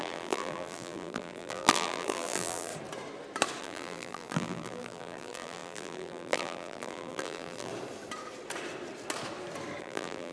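Badminton rackets hitting shuttlecocks during warm-up: sharp cracks at irregular intervals, one to three seconds apart, each with a short echo from the sports hall, over a background of voices.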